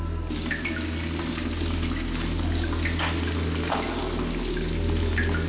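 Water dripping in a cave: scattered single drips, one sharper drip about three and a half seconds in, over a low steady hum.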